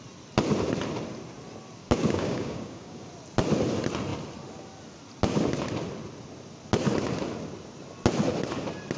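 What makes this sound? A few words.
fireworks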